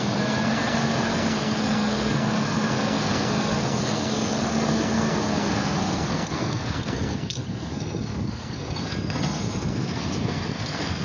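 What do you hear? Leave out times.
Automated side-loader garbage truck running as its hydraulic arm lifts and dumps a cart.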